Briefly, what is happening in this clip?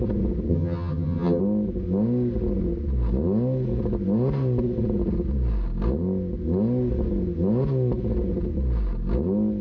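Honda City four-cylinder petrol engine blipped repeatedly in Park through an aftermarket catback exhaust with triple tips.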